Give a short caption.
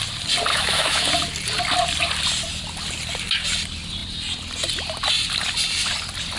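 Shallow pond water sloshing, splashing and trickling as someone wades through water weeds and handles things in the water.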